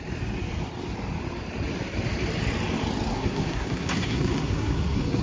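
Road traffic going by: a steady rumble of passing cars, trucks and motorbikes, with a brief click about four seconds in.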